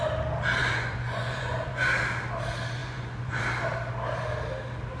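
Performers breathing heavily in short, audible gasps, about one breath a second, over a steady low hum.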